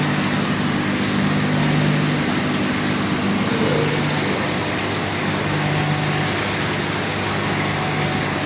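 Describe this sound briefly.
Steady hum and hiss of running equipment in an aquarium hall, such as pumps and air handling.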